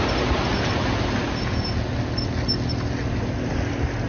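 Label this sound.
motor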